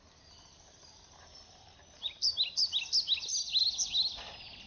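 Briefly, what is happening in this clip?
A songbird singing.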